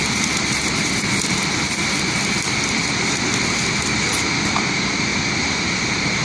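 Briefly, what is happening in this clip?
Electric arc welding on a steel crane rail: the arc's steady crackling sizzle.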